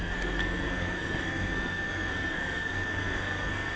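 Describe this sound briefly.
Helicopter's turbine engine and rotor running up on the pad, heard from inside the cabin.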